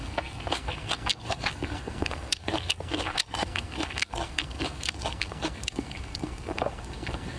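People eating the grilled fish: a quick irregular run of clicks and knocks from chewing and handling food, over a steady low rumble.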